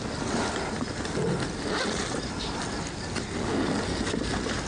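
Hands rummaging in a hard plastic motorcycle top case, shifting gear and bubble wrap, with a few light knocks and clicks about two, three and a half, and four and a half seconds in.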